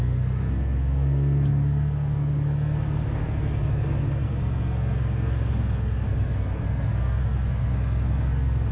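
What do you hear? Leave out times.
Semi truck's diesel engine and road noise heard inside the cab while driving.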